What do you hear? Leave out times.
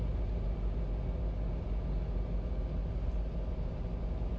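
Inside the cabin of a Vortec-swapped Land Rover Discovery II SE cruising at steady highway speed: a steady engine drone mixed with road and tyre noise.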